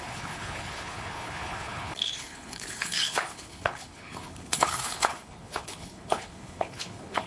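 A steady hiss for about two seconds, then a run of light, sharp clicks and small clinks as a beagle puppy walks on a leash over tile and concrete.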